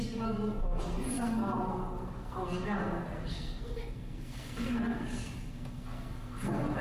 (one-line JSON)
{"title": "porto, capela das almas - mass celebration", "date": "2010-10-12 11:00:00", "description": "porto, capela das almas, mass celebration", "latitude": "41.15", "longitude": "-8.61", "altitude": "99", "timezone": "Europe/Lisbon"}